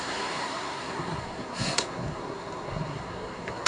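Steady whir of a bench fan with a faint steady hum, broken by two short hissing scrapes, one about two seconds in and a louder one near the end.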